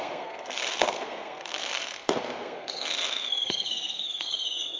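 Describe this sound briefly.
Ground-launched fireworks firing in quick succession.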